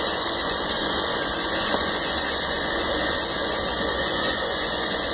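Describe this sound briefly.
A steady hiss, with a few faint low thumps.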